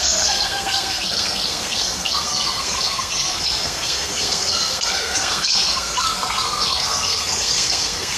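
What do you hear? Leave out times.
Outdoor ambience of birds chirping: rapid high chirps run on throughout.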